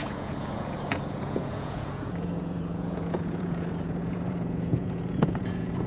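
A boat's motor humming steadily, its pitch stepping slightly higher about two seconds in, with a few light clicks and knocks.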